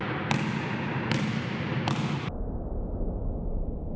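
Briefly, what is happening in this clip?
A basketball bounced over and over on a gym floor in a high left-hand dribble, the thuds echoing in the hall.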